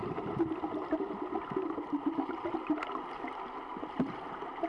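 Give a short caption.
Underwater sound picked up by a camera in its waterproof housing: a steady, muffled hum with gurgling.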